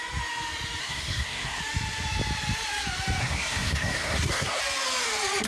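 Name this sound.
zipline pulley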